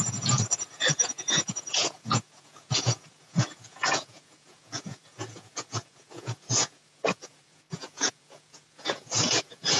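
Brief, irregular scratchy rustles from a cell phone being carried by someone walking across a lawn. The sound cuts in and out over a video-call connection, leaving silent gaps between the bursts.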